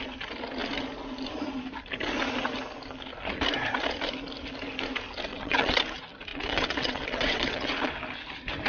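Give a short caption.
Mountain bike rolling fast down a dirt singletrack: tyres crunching over the dirt, with frequent knocks and rattles from the bike as it hits bumps and rocks, and a steady buzz from the coasting rear hub. Low wind rumble on the handlebar-mounted camera's microphone.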